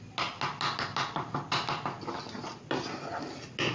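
Ladle knocking and scraping against the side of a pan while stirring white sauce: a quick run of about five taps a second for a second and a half, then two single knocks, the last the loudest.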